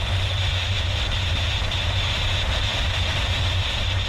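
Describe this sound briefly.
Steady road noise of a car driving at speed, a low drone of tyres and engine heard from inside the cabin, unchanging throughout.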